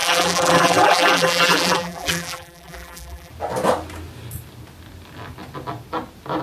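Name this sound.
tyre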